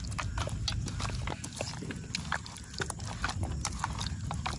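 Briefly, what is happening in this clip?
Hands kneading and turning whole quail in a wet curd-and-spice marinade.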